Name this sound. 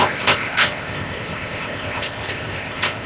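metal parts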